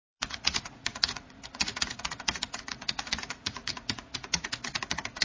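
Fast, continuous typing on a computer keyboard, many keystrokes a second. It starts about half a second in and cuts off abruptly at the end.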